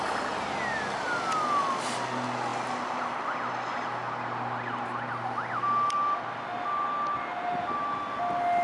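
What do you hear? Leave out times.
Siren of an unmarked BMW 330d police car on an emergency run, coming closer through busy road traffic.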